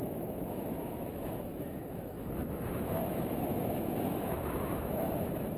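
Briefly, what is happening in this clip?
Wind buffeting a GoPro's microphone: a loud, steady low rumble that swells and eases, with no clear tones.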